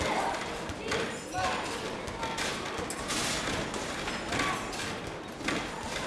National amusement park, Ulaanbaatar, Mongolei - ball game
basket ball, quite popular in UB here in the amusement park as machine